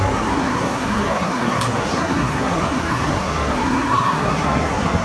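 A handheld sparkler fizzing and crackling steadily as it burns down, with a sharp click about one and a half seconds in.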